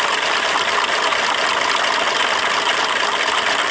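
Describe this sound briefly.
Homemade drink-can Stirling engine running on candle heat, its wire crank and linkage making a rapid, steady mechanical clatter.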